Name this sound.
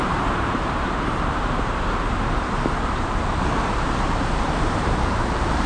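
traffic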